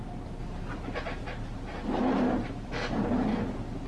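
Two short breathy exhalations, the first a little louder, after a few faint rustles of cotton fabric being folded in the hands.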